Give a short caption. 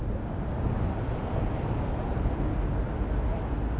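Steady highway driving noise from a moving car: a continuous rumble of tyres on the road mixed with wind, as other cars and a box truck pass alongside.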